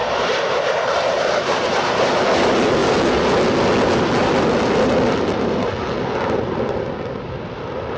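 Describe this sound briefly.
Jet noise of a MiG-31 interceptor's twin Soloviev D-30F6 turbofans on full afterburner as it climbs away after takeoff.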